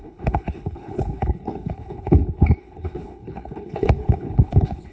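Irregular knocks and thumps, several a second, from hurried movement and handling on a hard kitchen floor.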